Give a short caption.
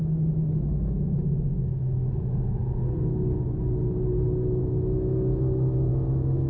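Renault Mégane 3 RS 275 Trophy's 2.0-litre turbocharged four-cylinder heard from inside the cabin under acceleration.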